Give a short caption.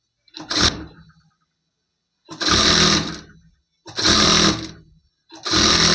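Industrial-style sewing machine stitching in stop-start bursts.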